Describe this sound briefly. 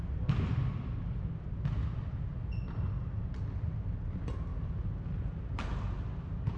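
Badminton rally in an echoing sports hall.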